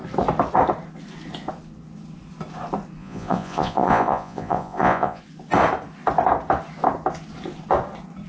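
Hands mixing beer bread dough in a glass mixing bowl, with irregular clicks and knocks against the glass.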